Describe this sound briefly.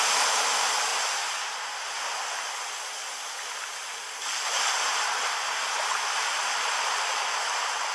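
Sea waves breaking and washing up a sandy beach.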